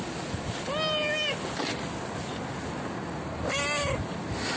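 Black-and-white tuxedo domestic cat meowing twice, two short arched meows about a second in and again near four seconds. A sharp click comes just after the first meow.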